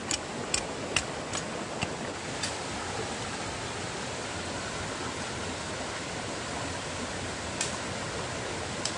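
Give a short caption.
Shallow stream rushing steadily over rocks, with sharp chops of a machete blade on a thin branch.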